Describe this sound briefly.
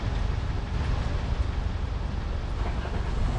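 A motorcycle on the move, its engine running under a steady rumble of wind on the microphone.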